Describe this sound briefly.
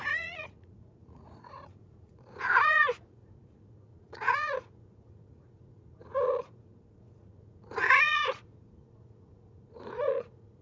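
Domestic cat meowing again and again.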